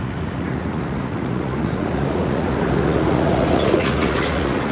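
Motorboat engine running steadily over water and wind noise, swelling louder about three to four seconds in.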